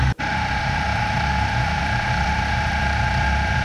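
Milling machine running with its cutter milling flats on a small metal part held in a collet block: a steady motor whine over a low rumble. The sound drops out briefly about a third of a second in, then carries on unchanged.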